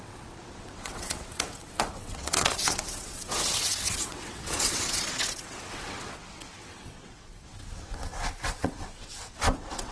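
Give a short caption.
Chef's knife slicing a zucchini on a wooden cutting board.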